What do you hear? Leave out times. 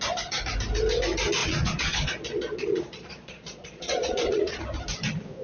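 Domestic pigeons cooing in a small loft, with several loud rushes of wing-flapping as birds flutter up and land.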